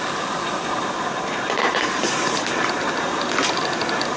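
A picture book's page being turned: a brief faint rustle and soft clicks of paper about two seconds in, with a lighter tick a little later, against a quiet room.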